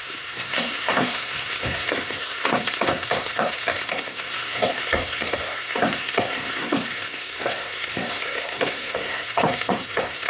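Chopped red onion sizzling in hot oil in a nonstick pan, stirred with a wooden spoon that scrapes and knocks against the pan in many quick, irregular strokes. The onion is just starting to brown.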